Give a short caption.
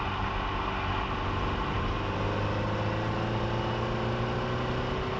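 Formula Vee race car's air-cooled Volkswagen flat-four engine running hard at racing revs, heard onboard over wind and tyre noise.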